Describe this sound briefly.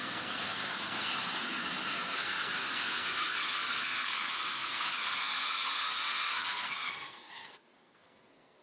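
Yellow NS electric multiple-unit passenger train running close past on the platform track: wheels on rail and running gear grow louder as it nears, hold at a steady loud level with a high whine.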